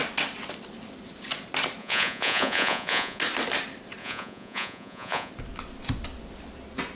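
A deck of oracle cards being shuffled by hand: runs of quick card clicks and flicks, pausing after about a second and picking up again from about one and a half to three and a half seconds in, then a few scattered taps.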